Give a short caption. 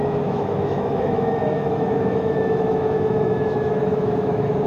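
Alstom Citadis tram running, heard from inside the passenger saloon: a steady traction-motor whine that slowly falls in pitch over the rumble of the wheels on the rails.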